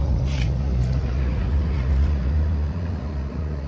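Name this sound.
vehicle engine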